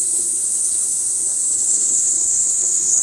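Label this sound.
cicada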